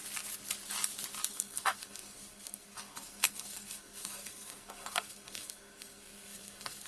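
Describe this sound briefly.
Plastic courier wrapping and bubble wrap being cut with a utility knife.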